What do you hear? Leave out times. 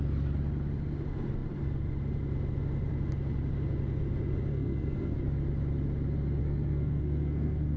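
Large motorcycle engine running steadily while riding, its note stepping up or down a few times along the way.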